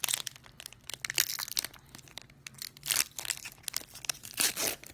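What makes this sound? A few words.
foil wrapper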